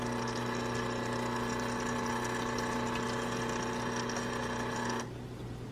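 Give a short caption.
Toy play sink's small electric water pump running steadily with a hum, water trickling from the plastic faucet.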